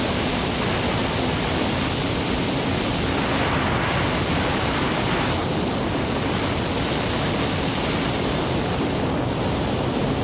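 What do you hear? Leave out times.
Steady rush of wind on the microphone from a Yamaha R15 V3 sport bike riding at highway speed in sixth gear. The faint, steady drone of its single-cylinder engine runs beneath the wind.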